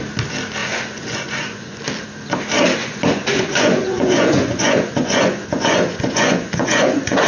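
Chef's knife slicing a red kapia pepper into strips on a wooden cutting board: a regular series of short cuts, the blade knocking on the board about two or three times a second, starting about two and a half seconds in.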